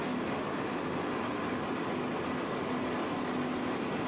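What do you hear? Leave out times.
Instant noodle production line running: a steady machine noise with a faint constant hum from the rollers, conveyors and drive motors.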